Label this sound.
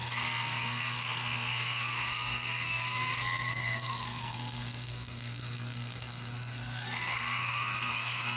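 rotary tool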